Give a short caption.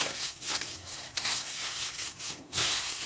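Thin plastic bag crinkling and rustling in fits and starts as hands unwrap it from a large bottle.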